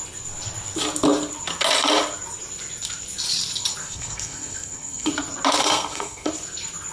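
Rose-ringed parakeet pecking at and cracking almond pieces on a tile floor, with two loud sharp clatters about four seconds apart and a few smaller clicks.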